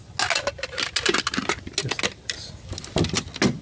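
Metal canteen cups, pot and lids being nested and set together by hand, giving a quick irregular run of clinks and clicks.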